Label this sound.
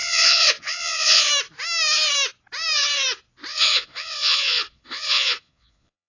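rabbit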